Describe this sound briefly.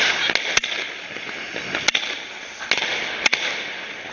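Fireworks battery firing shots in irregular succession: about a dozen sharp bangs over a continuous crackling hiss.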